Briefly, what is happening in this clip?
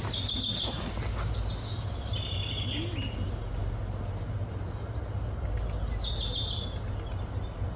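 Birds chirping and singing in short, repeated phrases.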